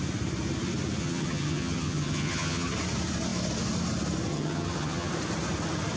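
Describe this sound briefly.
Steady outdoor background noise, a continuous hiss over a low rumble.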